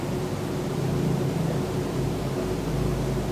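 Room tone: a steady faint hiss with a low hum, and no distinct sound events.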